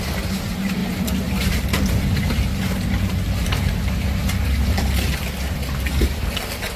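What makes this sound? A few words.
boat engine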